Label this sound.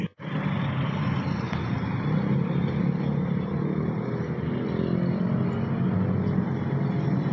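motorcycle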